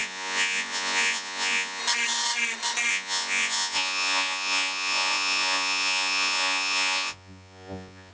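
Handheld rotary tool running at high speed with a small burr grinding a detent dimple into a lathe saddle. Its pitch steps up about three and a half seconds in, and it stops sharply about six and a half seconds in.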